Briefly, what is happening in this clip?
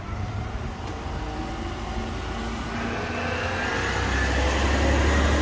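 Garbage truck's diesel engine running close by, with a whine over the rumble that slowly rises in pitch.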